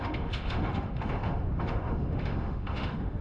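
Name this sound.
clicking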